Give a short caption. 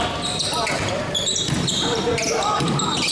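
Basketball game in a gym: a ball bouncing on the hardwood court amid players' and coaches' indistinct shouts, with the echo of a large hall.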